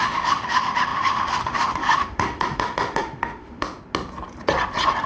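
A metal spoon stirring and scraping a thick cream-and-curd marinade around a bowl, with a quick run of sharp clinks of the spoon against the bowl about halfway through.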